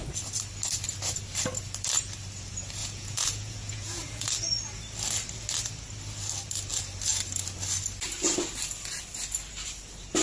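A large rohu fish being cut on a boti, a curved blade fixed upright on a stand: irregular crisp scraping and snipping strokes as fins and scales are sliced against the blade.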